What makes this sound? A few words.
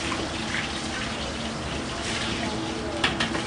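wok burner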